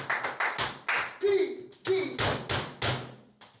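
Flamenco dancer's shoes striking the floor in a bulerías step: a quick run of lighter taps, then three heavy stamps (golpes) about a second apart between two and three seconds in.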